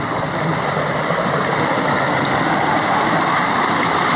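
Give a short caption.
Tubewell water gushing from its outlet into a concrete tank and rushing down an irrigation channel, a steady rushing that grows louder as the pour gets closer.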